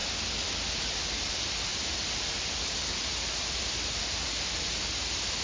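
Steady, even hiss of outdoor summer ambience, with no distinct sound standing out.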